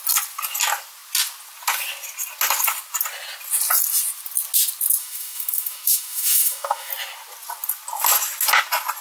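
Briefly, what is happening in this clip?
Victorinox Swiss Army knife being handled and worked against a wooden block: small metal tools clicking and scraping on wood and a screw.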